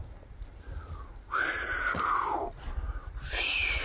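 Two breaths from a man close to the microphone: a long breathy exhale starting about one and a half seconds in, then a sharper, hissier breath near the end, with a single sharp click between them.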